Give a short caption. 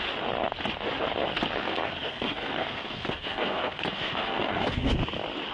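Skis scraping over packed, tracked snow on a descent: a steady hiss broken by irregular sharp clicks and knocks, with jacket fabric rubbing over the microphone. The heaviest knock.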